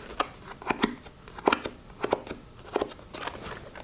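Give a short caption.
The zipper of a Synco G1A2's hard-shell carrying case is drawn open in a series of short, irregular pulls. Light handling noise of the case and a paper leaflet mixes in.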